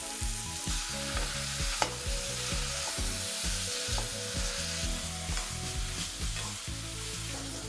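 Button mushrooms sizzling in hot oil and butter in a pan while a wooden spatula stirs them, its strokes sounding about twice a second over the steady hiss of the frying.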